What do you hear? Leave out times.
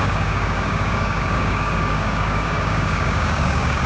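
NH Ghazi tractor's diesel engine running steadily under load, driving a wheat thresher, with the thresher's drum running alongside. The engine note shifts a few times as sheaves go in; the engine is labouring on damp wheat and puffing black smoke.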